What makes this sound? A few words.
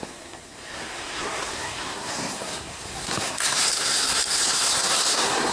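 waves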